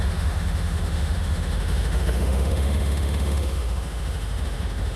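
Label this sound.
car engine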